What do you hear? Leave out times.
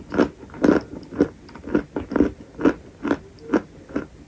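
A lump of lilac chalk bitten and chewed right at a clip-on microphone.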